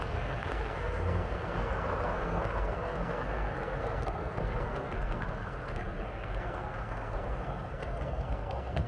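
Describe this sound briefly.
Train coaches rolling past on the track.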